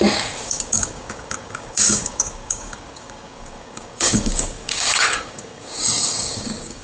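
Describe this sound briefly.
Flush cutters snipping off soldered resistor leads on a circuit board.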